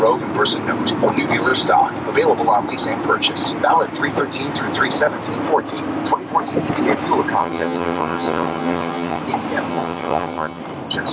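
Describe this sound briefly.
Steady road and engine drone inside a moving car, with indistinct talking over it.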